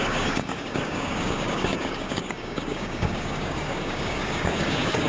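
Aerial fireworks going off: a handful of sharp bangs and cracks at irregular intervals over a steady hiss of background noise.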